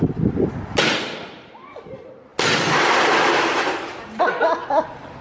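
Car door window glass struck hard in a window-film test: a sharp blow about half a second in, then a sudden crash of breaking glass lasting about a second and a half, and another sharp blow on film-protected glass near the end, which cracks but holds.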